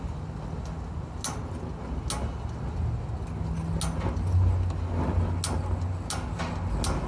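Built-in piezo igniter of an MSR PocketRocket Deluxe canister stove clicking: about six sharp clicks at uneven gaps of roughly a second as it is sparked to light the butane.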